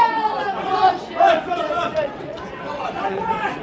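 Men's voices shouting and calling at a football match, several at once, with loud calls near the start and about one and a half seconds in, then quieter chatter.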